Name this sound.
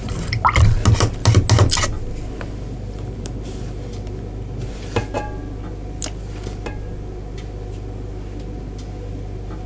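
paintbrush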